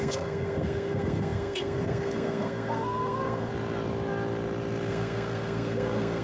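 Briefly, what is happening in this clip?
A steady motor drone made of several even tones.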